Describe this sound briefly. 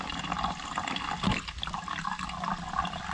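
Water trickling as it is squeezed through a brand-new Sawyer Mini water filter, with scattered sharp clicks from handling it.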